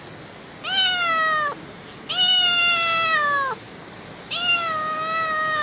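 A young cat meowing: the end of one meow, then three long, drawn-out meows of about a second to a second and a half each, each dropping in pitch as it ends.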